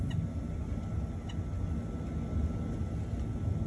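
Boeing 737-900's CFM56 turbofan engines heard from inside the cabin while the jet taxis at low power: a steady low rumble with a faint steady whine above it.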